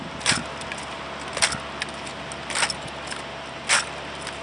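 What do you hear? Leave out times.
Drill rifles handled in unison by a drill platoon.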